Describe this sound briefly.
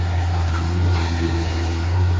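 Bobcat MT100 stand-on mini track loader's diesel engine running steadily, with a few faint knocks from the debris it is handling.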